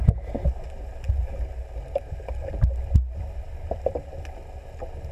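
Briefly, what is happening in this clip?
Muffled underwater sound from a submerged camera: a low rumble of water moving against the housing, with scattered knocks and clicks.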